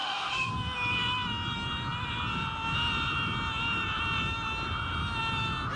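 Film soundtrack of a man falling through the air: a steady rushing-wind rumble, with several long sustained high tones held over it.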